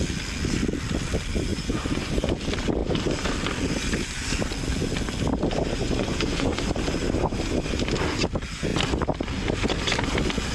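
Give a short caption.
Wind buffeting the microphone over the clatter and rattle of a mountain bike riding down a dirt trail, with many short knocks from the bike over bumps.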